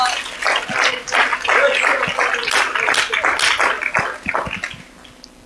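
A church congregation clapping their hands, faint and scattered, with voices murmuring underneath; the claps thin out and stop about five seconds in.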